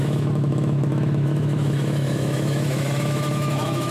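Engine of a 130cc four-stroke underbone drag bike running loudly at the start line at a steady pitch, with a second, rising engine note coming in about halfway through.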